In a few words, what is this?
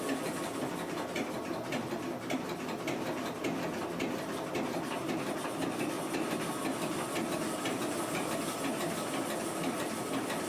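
diesel engine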